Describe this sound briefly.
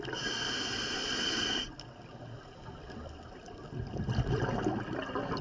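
Scuba regulator breathing underwater.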